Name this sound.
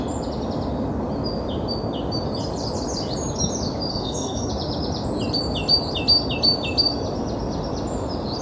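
songbird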